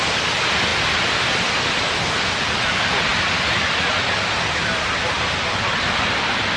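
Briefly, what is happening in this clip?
Rocket engines of a climbing launch vehicle heard from the ground as a steady noisy roar.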